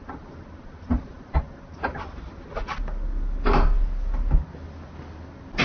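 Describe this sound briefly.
White acrylic strip being handled and set against the edge of a plywood workbench: a string of irregular light clicks and taps.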